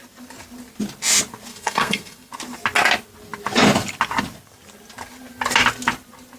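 Hand-handling noises on a workbench: a plastic power adapter brick and its cable being picked up, moved and set down, giving a string of short knocks and rustles, the loudest about four seconds in and again near six seconds. A faint steady low hum runs underneath.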